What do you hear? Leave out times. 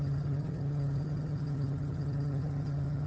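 JCB 330 skid steer's diesel engine running steadily while its hydraulic auger drills a post hole.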